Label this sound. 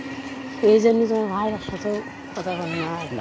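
voice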